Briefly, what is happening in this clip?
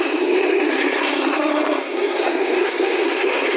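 Motor vehicle engine noise, likely passing traffic, that swells, dips.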